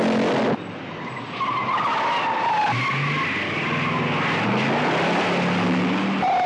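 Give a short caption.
Car engines revving hard and tires squealing as cars race and swerve through city traffic.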